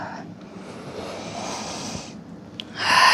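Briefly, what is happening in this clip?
A woman breathing slowly and deeply.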